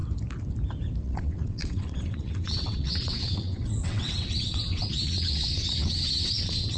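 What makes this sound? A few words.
bird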